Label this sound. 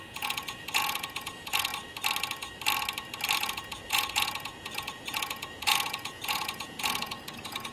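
hard drive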